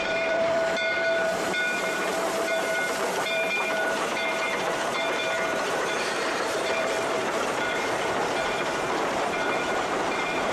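Shay No. 5 geared steam locomotive standing under steam, giving off a steady loud hiss with a few steady high tones, the upper ones cutting in and out about every half second.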